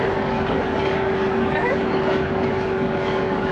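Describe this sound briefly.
Steady running noise inside a JR West Series 115 electric train coach at speed: a rumble of wheels on the rails with a steady hum of constant pitch.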